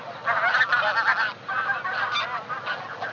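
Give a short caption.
Taiga bean geese honking, many calls overlapping densely without a break, as from a calling flock.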